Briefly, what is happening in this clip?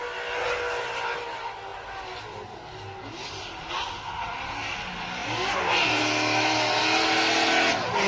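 Drift cars in a tandem run, engines revving up and down at high rpm against the hiss and squeal of sliding tyres.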